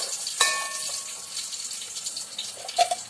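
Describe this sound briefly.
Hot oil sizzling in a metal pot as it is stirred with a spoon, with scattered knocks of the spoon against the pot.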